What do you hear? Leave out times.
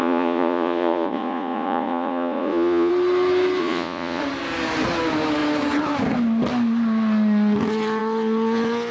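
Mk1 Volkswagen Golf hill-climb race car at full throttle, its engine revving high and running through the gears with quick shifts.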